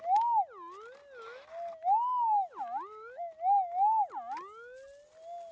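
Metal detector's steady threshold tone warping up and down in pitch in several swoops and dips as the coil passes over the dug hole, then settling back to a steady hum near the end. The swoops are the detector's target signal, here from gold in the hole.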